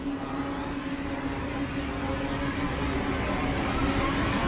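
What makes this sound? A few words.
sound effect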